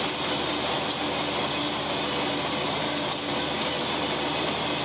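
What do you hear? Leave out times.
John Deere 4020 tractor's six-cylinder engine running steadily under load while pulling a rotary cutter (brush hog), an even, unchanging mechanical drone.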